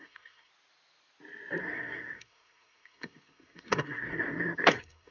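Kayak paddle strokes in calm water: the blade dips and pulls through twice, about two and a half seconds apart, each a short splash lasting about a second, with a couple of sharp clicks around the second stroke.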